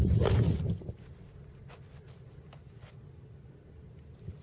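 A golf club strikes a ball once: a single sharp crack about half a second in, over a low rumble that drops away soon after.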